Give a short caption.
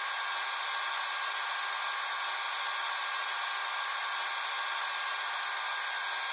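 H0-scale Roco EDK 750 model railway crane running with a steady whirring hum that carries a thin steady tone.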